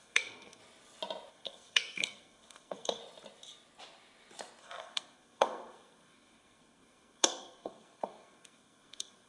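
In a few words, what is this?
bowl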